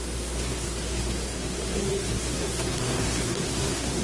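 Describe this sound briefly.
Steady room tone.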